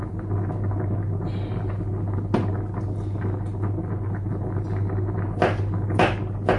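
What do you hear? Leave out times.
Knife chopping pickled gherkins on a wooden cutting board.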